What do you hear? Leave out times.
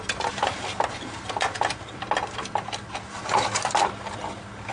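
Plastic cable tie being threaded and pulled tight to hold up a jukebox CD mechanism's flap.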